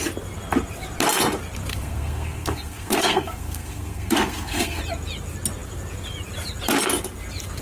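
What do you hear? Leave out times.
Cleaver chopping pork bones on a wooden chopping block.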